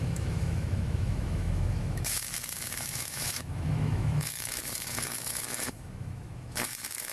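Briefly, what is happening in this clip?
Stick (arc) welding a steel angle bar onto a scaffolding clamp: the electrode's arc crackling and sizzling, stopping and restriking several times.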